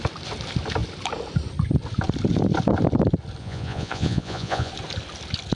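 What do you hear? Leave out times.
Wet netting of a bubu naga shrimp trap being hauled hand over hand out of the water into a boat: water splashing and dripping off the net, with many small irregular knocks and rustles from the netting and its frame.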